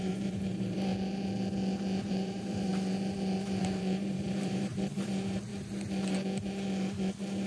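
Steady low machine hum holding one pitch, with faint scattered clicks and ticks over it.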